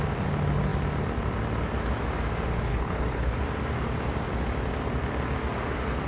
neoscenes: noise on the corner
Melbourne VIC, Australia, 17 May